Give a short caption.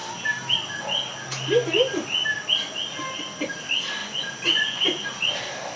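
A steady night chorus of small frogs.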